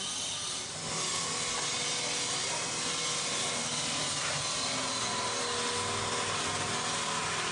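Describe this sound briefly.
Heat-sealing machine for food trays running.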